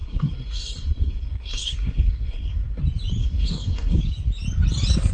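Small birds chirping repeatedly in short calls over a steady low rumble.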